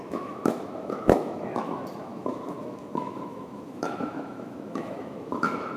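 Pickleball paddles striking balls, sharp pops coming irregularly about once a second from rallies on several courts and echoing in a large gym hall; the loudest pop comes about a second in.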